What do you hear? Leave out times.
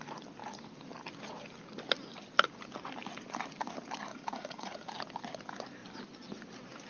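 Doberman chewing a raw pig ear up close: wet gnawing with many irregular sharp clicks and crunches of teeth on cartilage.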